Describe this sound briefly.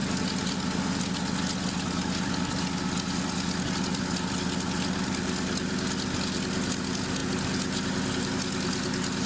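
B-24 Liberator's Pratt & Whitney R-1830 Twin Wasp 14-cylinder radial engine running steadily on a test stand, propeller turning.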